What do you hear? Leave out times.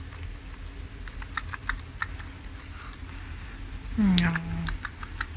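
Guinea pigs biting and chewing crisp romaine lettuce up close.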